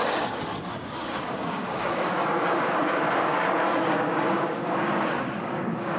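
Ilyushin Il-76TD-90VD's four PS-90A turbofan engines running at taxi power, a steady rushing jet noise that swells to its loudest about halfway through and eases a little near the end.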